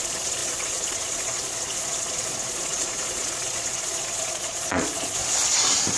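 A nonstick pan of rasam coming to the boil on an electric stove, a steady hiss with a light sizzle. About four and a half seconds in there is a sharp knock as the pan is handled, followed by a few lighter clicks.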